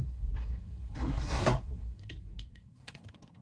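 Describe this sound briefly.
White domestic electric sewing machine stitching through felt.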